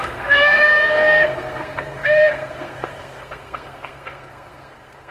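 Steam locomotive whistle: one long blast, then a short one about a second later, over the clickety-clack of train wheels on rail joints. The train's sound fades away as it draws off.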